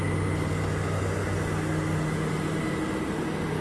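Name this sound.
motor grader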